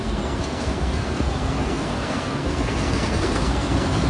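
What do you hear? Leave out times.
Freight train of auto rack cars rolling past at close range: a steady noise of steel wheels on the rails.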